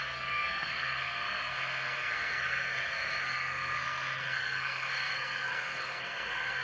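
HO scale CN diesel model locomotive running along the track: a steady sound with a high whine held throughout.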